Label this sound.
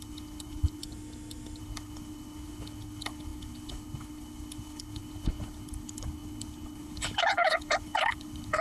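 animal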